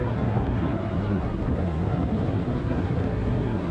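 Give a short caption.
Formula König single-seater's engine heard from the cockpit under hard acceleration, its pitch climbing through each gear several times, with heavy wind noise on the onboard microphone.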